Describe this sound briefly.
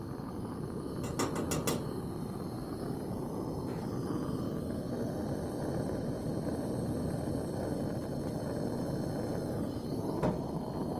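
Handheld propane torch flame hissing steadily as it heats the tin and solder for a patch.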